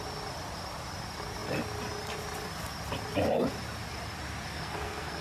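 Basset hound giving one short, loud bark about three seconds in, over the steady chirring of insects.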